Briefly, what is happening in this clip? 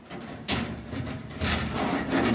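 A flat steel hand scraper scraping old gooey tar sealer off bare sheet-metal cab panels in repeated rough strokes.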